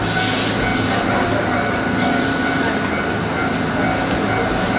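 Ichibata Electric Railway 2100 series electric train standing at a station, heard from inside the car. Its onboard equipment gives a steady hum with several steady tones, and a soft hiss swells and fades three times.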